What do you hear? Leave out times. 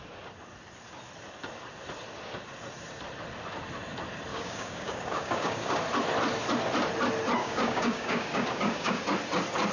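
BR Standard Class 4MT 4-6-0 steam locomotive No. 75069 working along the line.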